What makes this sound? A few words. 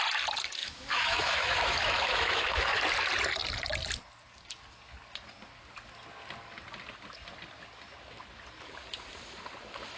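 frying oil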